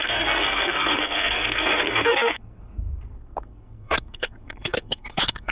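A static-noise hiss from a video glitch transition effect for about three seconds, cutting off abruptly. After a short lull, a scattered run of sharp clicks and knocks from the camera being handled and adjusted.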